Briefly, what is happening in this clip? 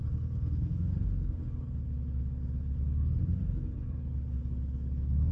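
K-swapped Honda Civic's four-cylinder engine idling, heard from inside the cabin, with a few brief, light rises in engine speed.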